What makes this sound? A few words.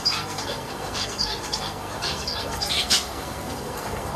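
bird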